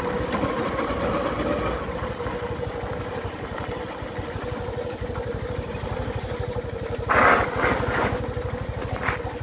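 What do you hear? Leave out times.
A 150 cc motorcycle engine running steadily under way on a dirt road.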